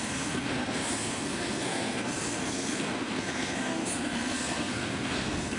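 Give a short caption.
Double-stack intermodal container cars rolling past close by: a steady, loud rumble of steel wheels on rail with scattered clicks. A thin, steady wheel squeal runs through it.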